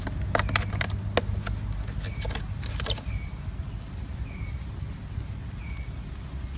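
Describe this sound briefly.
Clicks and knocks of a glass jar, its plastic lid and utensils being handled beside a mixing bowl.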